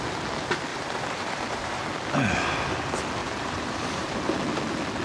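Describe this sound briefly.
Steady rain falling on a pop-up canopy overhead.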